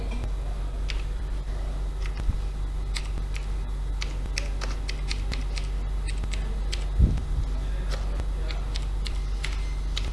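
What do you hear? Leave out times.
Computer keyboard typing: irregular, scattered key clicks, over a steady low electrical hum.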